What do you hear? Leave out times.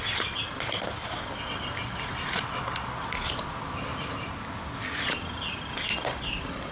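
Pokémon trading cards being handled one at a time.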